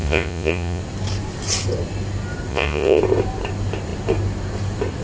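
A few light clicks and taps of food being handled on a metal serving tray, with a brief rustle, over a steady low hum.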